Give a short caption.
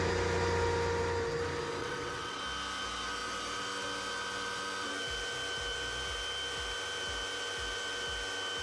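Steady motor drone from drain-cleaning machinery while a flexible cable is worked down a sewer pipe toward the septic tank.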